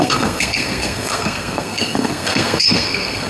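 Badminton rally: several sharp racket strikes on the shuttlecock at irregular intervals, mixed with short high squeaks of court shoes on the court mat as the players lunge and push off.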